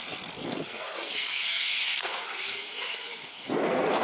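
BMX riding on a concrete skatepark: quiet rolling with a couple of sharp clicks. About three seconds in, a sudden loud, rough rushing noise of wind buffeting the microphone takes over.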